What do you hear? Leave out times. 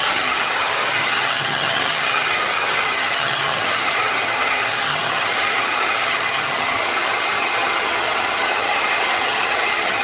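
A 7-inch sander/polisher runs with its abrasive disc pressed against a 1936 Chevy truck's steel fender, a steady grinding rasp of abrasive on sheet metal. The tool is smoothing out file marks left by hand metal-finishing.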